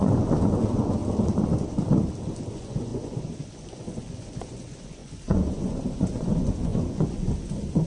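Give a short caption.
Two long rolls of thunder during a severe thunderstorm.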